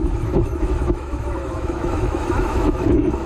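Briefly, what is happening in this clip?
Mountain bike ridden over a rocky dirt trail, picked up by a camera mounted on the bike under the saddle: a continuous buzzing drone with the rough rumble and rattle of the tyre and frame over the ground.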